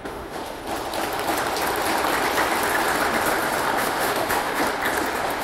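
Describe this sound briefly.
Audience applauding.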